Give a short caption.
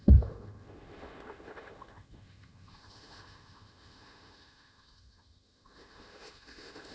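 Canoe paddling: water splashing in two longer stretches of strokes, with sharp knocks.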